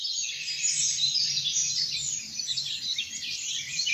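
Many small birds chirping and singing at once in quick, overlapping chirps, over a faint low hum.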